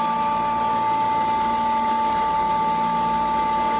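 York YCAS air-cooled screw chiller running, a steady hum with a high steady tone over mechanical noise; its compressor's oil-slide control valve is stuck, keeping it from unloading. The sound cuts off abruptly about three and a half seconds in.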